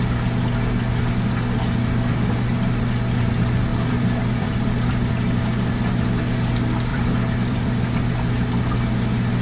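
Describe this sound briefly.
Aquarium water trickling and splashing steadily, over a constant low hum.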